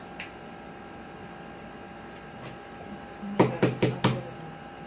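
Four quick sharp knocks a little past halfway: a boiled balut duck egg being tapped against the table to crack its shell, with a few faint clicks of shell before.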